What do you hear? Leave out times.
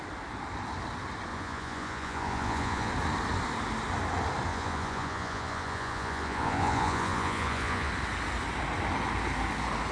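Road traffic passing close by on a rain-wet street.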